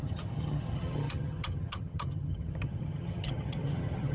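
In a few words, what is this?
spanner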